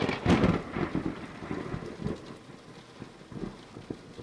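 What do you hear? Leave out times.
Thunderstorm.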